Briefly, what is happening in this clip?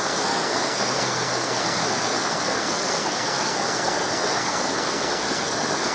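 Heavy rain falling steadily, an even, unbroken hiss of downpour with no thunder.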